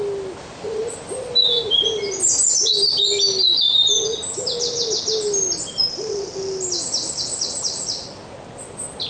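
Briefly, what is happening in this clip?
Woodland songbirds singing in three bouts of high, quick, trilled phrases.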